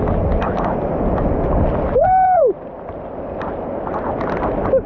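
Heavy tropical rain hissing steadily, with many small patters and drips. About two seconds in, a short vocal sound rises and falls, and the rain noise drops to a lower level just after it.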